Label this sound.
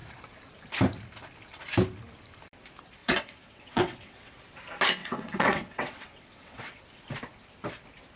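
hoe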